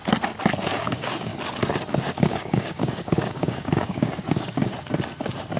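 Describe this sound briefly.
A bamboo stick stirring soapy, foaming liquid in a plastic bucket.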